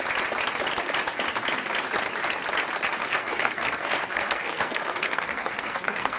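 A roomful of people applauding, a dense, steady clapping.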